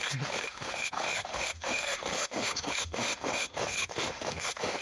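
Quick rubbing strokes of a cloth over a freshly mortared brick wall, about four a second, wiping cement smears off the brick faces.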